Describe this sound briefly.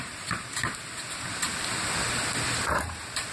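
A basketball bounced on a concrete driveway as it is dribbled.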